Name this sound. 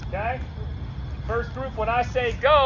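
voices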